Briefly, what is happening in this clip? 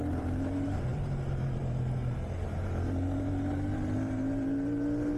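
Royal Enfield Shotgun 650's parallel-twin engine pulling away and accelerating through several gears, its pitch rising and dropping back at each shift. Vehicle horns sound in the traffic.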